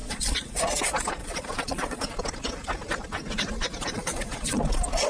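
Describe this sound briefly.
Close-miked eating of chewy tripe and fried rice noodles.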